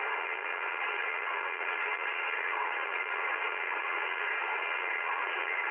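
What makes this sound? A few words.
radio receiver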